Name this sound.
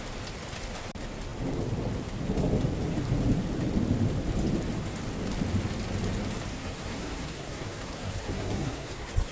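thunderstorm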